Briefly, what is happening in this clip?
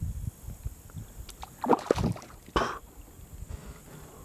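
Small largemouth bass released into a creek: a low handling rumble.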